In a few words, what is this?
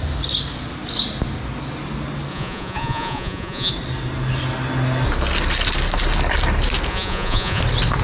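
kitten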